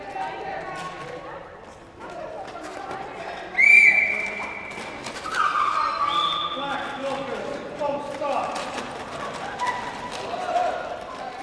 Blackbird Leys Leisure Centre, Oxford, UK - Oxford Roller Derby
This is the sound of Oxford Roller Derby practicing. The team is nearly all-female and I have been interviewing comrades within it about their relationship to sportswear and the fashions associated with this sport for my project, Fabric of Oxford. It is a fantastically violent contact sport and I was really interested to hear how much attraction this holds for women in particular.